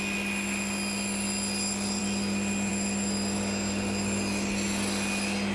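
Cabinet table saw running with its blade raised only about 2 mm, scoring the underside of a melamine board pushed across it: a shallow scribing cut to stop chip-out. Steady motor hum with a high whine that drops away about five and a half seconds in.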